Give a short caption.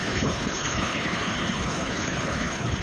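Jet engines of a four-engine Airbus A340 airliner running at taxi power as it rolls past.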